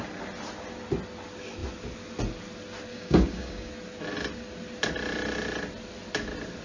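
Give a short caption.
Irregular hollow knocks and bumps of a clear plastic ball stuck over a cat's head, knocking against the floor and door frame as the cat moves about.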